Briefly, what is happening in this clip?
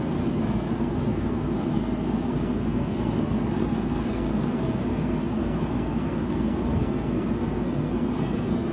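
Fire engine's diesel engine running steadily, a loud continuous drone with a constant hum.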